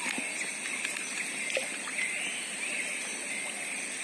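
Insects droning steadily in dense tropical forest, in two high-pitched layers, one of which swells briefly about two seconds in. A few faint clicks sound over the drone.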